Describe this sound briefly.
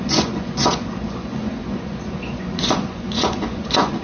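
Kitchen knife chopping a bunch of celery leaves on a wooden cutting board.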